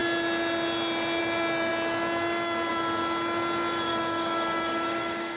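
Table-mounted router spinning a rabbeting bit at steady speed, a steady high-pitched whine, while a plywood workpiece is fed along the fence to cut a rabbet; the sound fades out just before the end.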